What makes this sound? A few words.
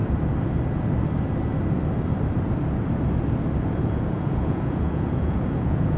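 ferry engine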